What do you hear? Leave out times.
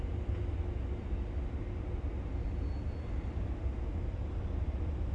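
A freight train running past with a steady, unbroken low rumble.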